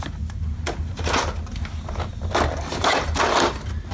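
Handling noises of board game pieces being packed into their box inserts: soft rustling and scraping of cardboard and books, then a louder clatter of plastic about three seconds in as a plastic tray of miniatures is set into the box.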